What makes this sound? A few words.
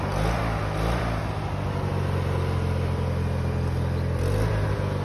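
riding mower engine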